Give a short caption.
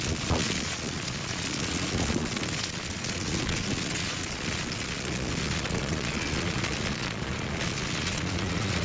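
Heavy rain and gusting wind on the microphone: a steady hiss with scattered sharp pops. Underneath, the faint sound of an Avro RJ85's four turbofan engines as it lands and rolls out on the wet runway.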